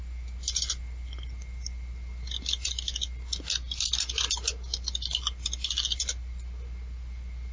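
Computer keyboard typing: a few keystrokes near the start, then a quick run of keystrokes from about two and a half seconds in to about six seconds, over a faint steady low hum.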